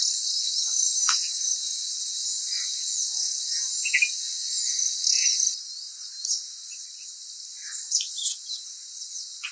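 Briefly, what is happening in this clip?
Many short bird chirps and whistles over a steady, high-pitched insect drone.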